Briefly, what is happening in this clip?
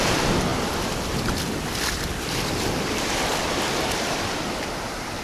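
Small Sea of Azov waves washing up the sand around wading bare feet, a steady rush of surf, with wind rumbling on the microphone.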